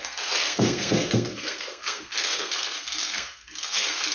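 Plastic piping bag crinkling and rustling in irregular bursts as it is handled and twisted. A brief low voiced sound about a second in.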